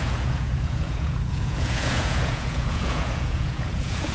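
Small waves washing on a beach, the hiss of the wash swelling and easing a few times, with wind buffeting the microphone as a steady low rumble.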